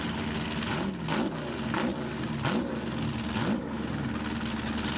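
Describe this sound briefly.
Boat engine running steadily under a haze of wind and water noise.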